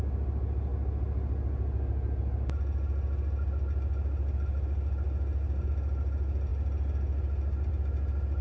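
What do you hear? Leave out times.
Leopard 1 tank's V10 multi-fuel diesel engine running.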